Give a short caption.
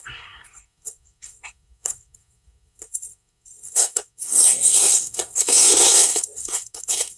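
Packing tape being torn off a cardboard box.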